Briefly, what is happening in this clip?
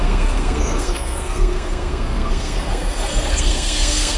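Street traffic, with cars and a bus in slow-moving traffic making a steady low rumble.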